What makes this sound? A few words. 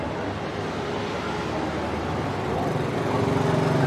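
street traffic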